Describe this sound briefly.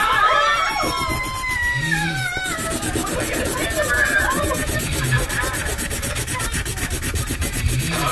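A pencil scratching back and forth on paper, shading in a drawing. Indistinct voices and other sounds play underneath at times.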